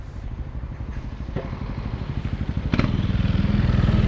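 Motor scooter engine running close by with a rapid low pulsing that grows steadily louder, and a sharp click about three seconds in.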